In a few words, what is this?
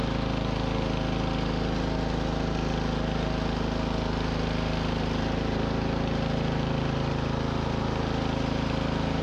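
snowblower engine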